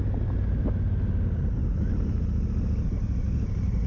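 Honda Africa Twin twin-cylinder motorcycle engine running steadily while riding along a gravel road, with wind rumbling on the microphone.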